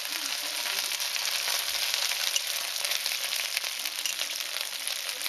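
Pork spare ribs sizzling in hot oil in a pot on medium-high heat: a steady, crackly frying sound as the meat browns.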